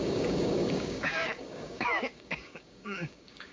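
A man coughing and clearing his throat in several short, rough bursts. A heavy rumbling noise that fills the start dies away about half a second in, just before the coughing begins.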